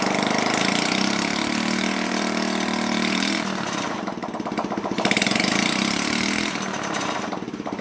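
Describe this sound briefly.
Honda Chaly's small single-cylinder four-stroke engine running with the bike up on stands, its speed and pitch rising and falling several times.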